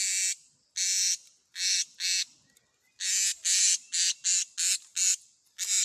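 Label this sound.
parrot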